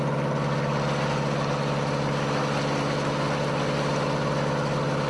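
A passenger boat's engine running at a steady cruising speed: an even, unchanging drone with a faint hiss of water and wind underneath.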